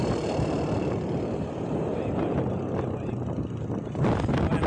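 Motorcycle running at road speed, its engine noise mixed with wind rushing over the microphone, which grows louder and gustier about four seconds in.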